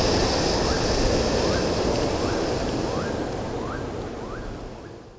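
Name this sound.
wind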